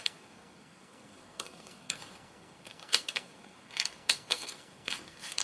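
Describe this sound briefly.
Small scissors snipping paper on the edge of a card, a string of short, sharp cuts.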